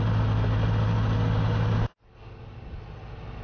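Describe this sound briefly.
Tractor engine running steadily.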